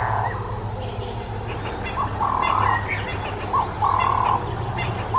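Wild animal calls in a repeating pattern: a short upward note, then a flat call about half a second long, heard four times at intervals of a second and a half or more. Fainter chirps sound above it and a steady low hum runs underneath.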